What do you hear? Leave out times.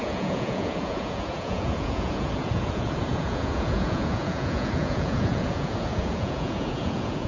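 Ocean surf breaking and washing up the beach in a continuous rush that swells and eases, with wind rumbling on the microphone.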